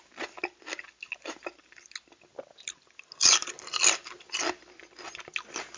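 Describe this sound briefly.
Close-miked eating of sauced chicken wings and celery with dip: wet chewing, biting and crunching.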